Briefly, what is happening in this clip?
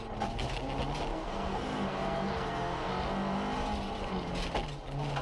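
Rally car engine running hard, heard from inside the stripped cabin, its revs climbing and dropping in steps with gear changes, with gravel clicking and rattling against the car.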